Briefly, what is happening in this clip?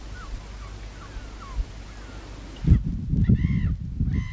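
Birds calling.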